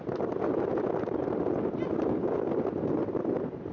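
Wind noise on the microphone, steady throughout, with players' voices calling across the pitch.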